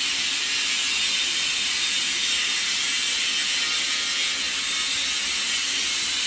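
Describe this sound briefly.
Planetary mixer with high-speed and low-speed mixing shafts running steadily, giving a continuous mechanical running noise from its motors and gear drive.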